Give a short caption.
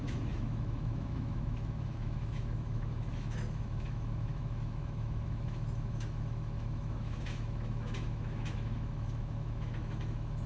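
Rollback tow truck's engine idling steadily.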